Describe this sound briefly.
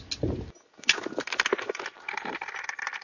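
Bolts being worked loose from a metal mounting bracket inside a wooden cabinet.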